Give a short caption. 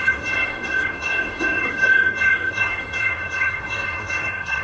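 Freight train tank cars rolling slowly past.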